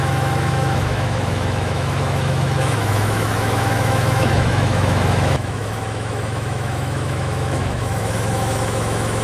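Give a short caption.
Kubota L3301 tractor's three-cylinder diesel engine idling steadily during a hydraulic test run.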